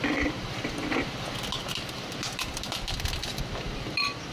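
Mouth-close crunching and crackling of kerupuk crackers being bitten and chewed, a run of small sharp crackles, with a brief ringing clink of cutlery on a dish near the end. The crackers have gone slightly stale, a little chewy.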